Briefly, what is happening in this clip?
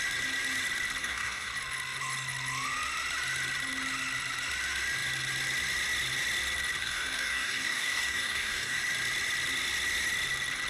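Electric motor and gear drivetrain of a small autonomous RC car whining as it drives, heard from a camera mounted on the car.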